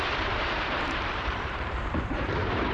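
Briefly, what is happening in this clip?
Skyscraper-launched New Year's fireworks going off in a continuous barrage of booms and bangs over a steady low rumble.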